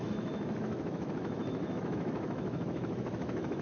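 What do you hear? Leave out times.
Helicopter rotor and engine noise: a steady, even drone.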